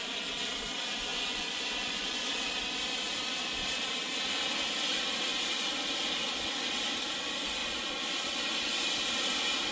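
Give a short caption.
Small turbine jet engine of a radio-controlled F-35B scale model in flight, a steady jet hiss and whine with a slow, wavering, swishing quality as it moves about the sky.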